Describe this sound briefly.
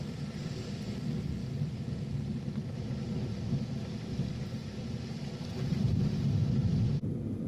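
Thunderstorm.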